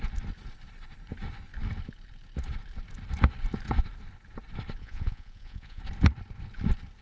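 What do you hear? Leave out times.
Giant Trance Advanced 1 full-suspension mountain bike descending a dirt forest trail at speed: the tyres keep up a low rumble over the ground, broken by frequent sharp knocks and rattles as the wheels and suspension hit roots and bumps.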